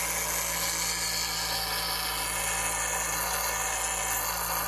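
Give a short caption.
Bench grinder running with a steel knife blade pressed against its wheel: a steady motor hum and whine under the hiss of metal being ground.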